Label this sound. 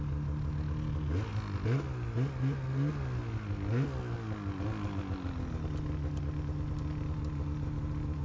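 snowmobile engine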